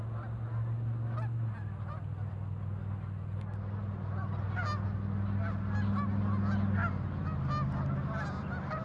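A large flock of Canada geese honking, many overlapping calls that become denser and busier from about halfway through. A steady low hum runs beneath them.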